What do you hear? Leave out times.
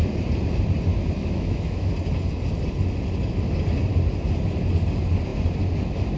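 Steady rumble and rush of a passenger train running at speed, heard from on board.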